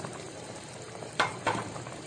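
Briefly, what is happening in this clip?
A pan of mug dal (moong lentils) with meat bubbling steadily at a boil.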